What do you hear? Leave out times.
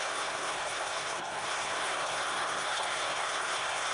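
Gentle rain falling steadily.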